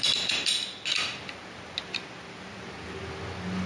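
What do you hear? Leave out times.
Steel parts of a Tokarev TT-C pistol clicking and scraping as the slide and barrel are fitted onto the frame during reassembly: scattered sharp metal clicks.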